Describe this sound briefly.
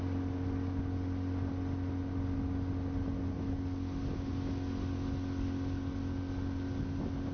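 A boat's outboard motor runs steadily while under way.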